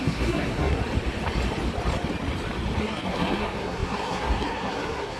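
Konkan Kanya Express passenger train running along the track: a steady rumble of the wheels on the rails.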